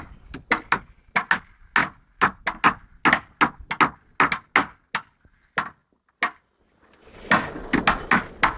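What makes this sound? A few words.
hammer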